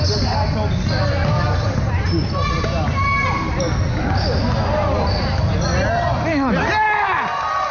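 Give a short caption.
Indoor basketball game: a ball bouncing on a hardwood court and short high squeaks of sneakers, with players and spectators talking and calling out, over a steady hum in a large echoing gym.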